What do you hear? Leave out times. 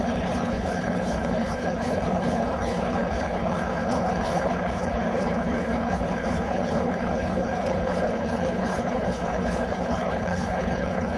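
Fracking well machinery.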